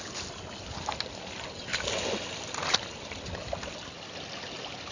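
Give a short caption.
Shallow river water running over stones.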